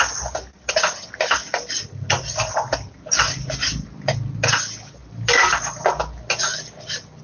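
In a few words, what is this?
spatula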